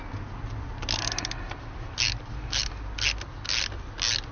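Short rasping, ratchet-like strokes, roughly two a second, from hands and a small tool working at the plastic injector wiring loom and plug of a diesel engine.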